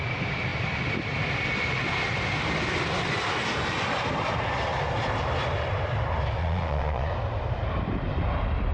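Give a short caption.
KLM Airbus A330's twin jet engines at takeoff thrust during the takeoff roll.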